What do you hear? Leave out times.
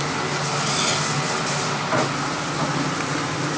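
Steady hum of a restaurant kitchen's extractor and equipment, with occasional clinks and knocks of utensils and plates.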